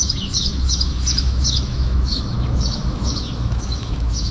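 Small birds chirping, a run of short high chirps a few times a second, over a low steady rumble.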